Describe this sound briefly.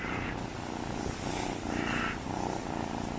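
Grey kitten purring faintly while being stroked.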